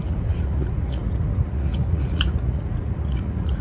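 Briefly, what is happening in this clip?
Close-up chewing and biting of roasted chicken and potato.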